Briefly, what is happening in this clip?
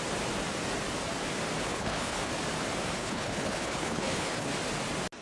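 Fast-flowing floodwater rushing through a street: a loud, steady, even roar of water that never lets up.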